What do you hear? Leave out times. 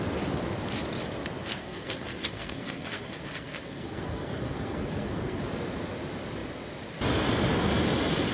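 A small gas-canister camping stove burner running under a metal pot, a steady rushing hiss with crackling clicks.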